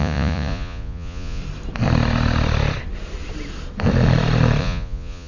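Deep, rumbling snoring: three long snores, each with a rattling low rumble, about two seconds apart.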